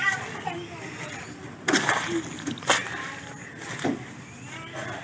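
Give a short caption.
Footsteps and the brushing of corn leaves as someone walks through the plants.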